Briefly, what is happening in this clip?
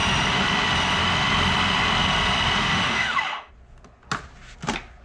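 Food processor motor running steadily as it mixes seasoned ground meat.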